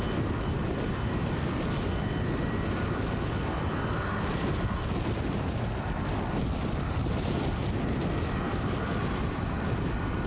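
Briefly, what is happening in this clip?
Boeing 737-200's Pratt & Whitney JT8D turbofan engines running at taxi power.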